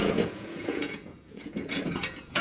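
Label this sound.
impact wrench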